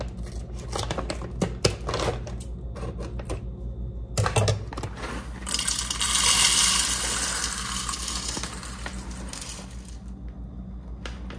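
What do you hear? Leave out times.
Kitchen work.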